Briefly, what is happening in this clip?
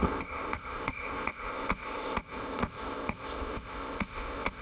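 A wooden stick used as a mallet hammering a peg into the woodland floor.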